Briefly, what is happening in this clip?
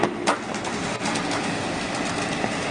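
Skateboard wheels rolling on rough concrete.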